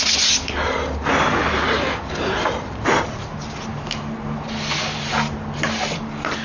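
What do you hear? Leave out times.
Sandpaper worked by hand over carved Monterey cypress wood, finish-sanding after power tools.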